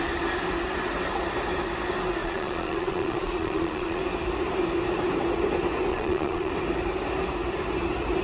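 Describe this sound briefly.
Long freight train of yellow engineering hopper wagons passing close by at speed: a continuous rumble and rattle of wagon wheels on the rails, with a steady drone running through it.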